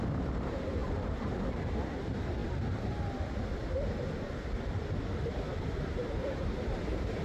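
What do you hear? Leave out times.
Beach ambience: the steady wash of small surf, with wind on the microphone and the chatter of people on the sand.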